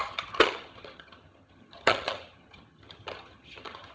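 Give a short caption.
Handling noise: scattered knocks, clicks and rustles as toys are waved and handled.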